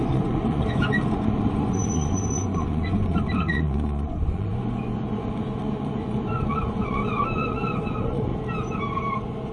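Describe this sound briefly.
Komatsu D41P crawler bulldozer's diesel engine running under load.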